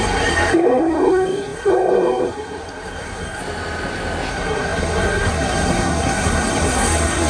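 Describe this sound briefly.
Diesel freight locomotive's air horn sounding several blasts over the low rumble of its diesel engines.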